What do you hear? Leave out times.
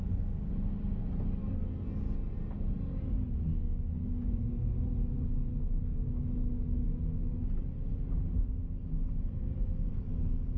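Volvo EC220 excavator's diesel engine and hydraulics running steadily, heard from inside the operator's cab, while the machine slews and holds a load suspended from the boom. The drone rises and eases slightly with the load, with a faint click or two.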